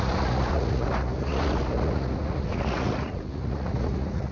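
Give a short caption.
Wind buffeting an action camera's microphone during a downhill ski run, a continuous rushing noise with skis sliding through soft snow.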